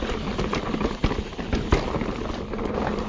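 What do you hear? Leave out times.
Mountain bike riding fast down a dirt trail: a steady rush of tyre and wind noise, broken by frequent clicks and knocks from the bike rattling over bumps.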